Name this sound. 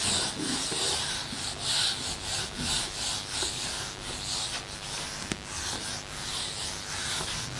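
whiteboard eraser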